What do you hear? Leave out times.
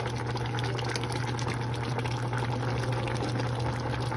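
Sinigang shrimp broth boiling in a pan, bubbling steadily, with a few sharp clicks of a metal ladle against the pan over a steady low hum.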